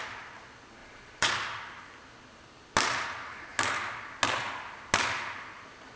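A basketball hitting the gym floor now and then: about eight sharp thuds at uneven intervals, each echoing on for a second or more in the large hall.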